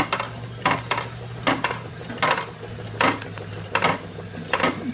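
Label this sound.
toy steam engine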